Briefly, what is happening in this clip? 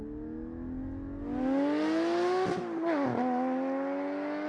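Porsche 718 GT4's flat-six engine through a Soul Performance race exhaust, accelerating hard under full throttle with its pitch and loudness climbing.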